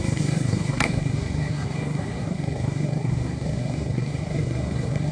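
A small engine running steadily with an even drone, and a single sharp click about half a second in.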